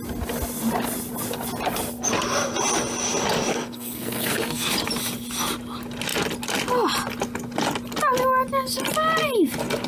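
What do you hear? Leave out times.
A person's wordless vocal sounds, rising and falling in pitch, mixed with scattered clicks and knocks from toy trains and plastic pieces being handled. A steady low hum runs underneath.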